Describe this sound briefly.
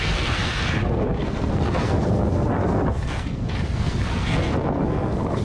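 Loud wind rumble buffeting a helmet-mounted GoPro Hero 8 Black's microphone during a fast ski descent, with the hiss of Blizzard skis on packed snow swelling and fading through the turns.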